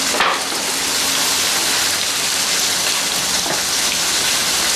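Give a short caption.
Steady sizzling hiss of bacon frying on a Blackstone flat-top griddle, mixed with rain falling.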